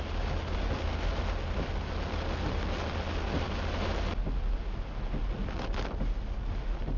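Heavy rain pelting a moving car's roof and windshield, a loud steady hiss over the low rumble of the car on the wet road. About four seconds in the hiss abruptly loses its highest part and thins out.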